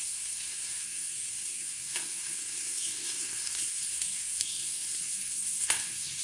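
Prawns frying in coconut oil and masala in a pan: a steady sizzle with scattered small pops. In the second half metal tongs turn the prawns in the pan, with a sharp tick about five and a half seconds in.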